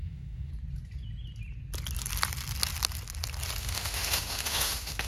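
Dry fallen leaves crackling and rustling as a hand reaches in among them to pick a mushroom, starting about one and a half seconds in, over a steady low rumble.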